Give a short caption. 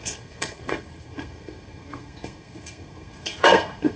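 People eating noodles: scattered faint clicks and smacks of chewing and forks.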